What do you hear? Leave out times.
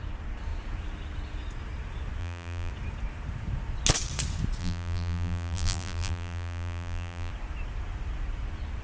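Five shots from a .22 FX Dreamline PCP air rifle with a 700 mm slug liner, shooting 17.5-grain slugs.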